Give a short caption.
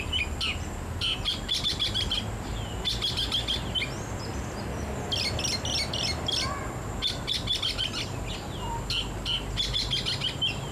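Male oriental magpie-robin singing.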